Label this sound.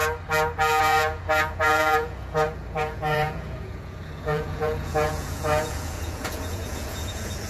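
truck horn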